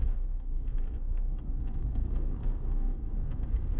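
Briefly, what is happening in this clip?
A motor vehicle under way on a road: steady low engine and road noise, with many small knocks and rattles throughout.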